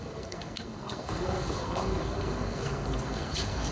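Close-up eating sounds: fingers squishing curry-soaked rice and chicken, and chewing, with a few sharp clicks scattered through.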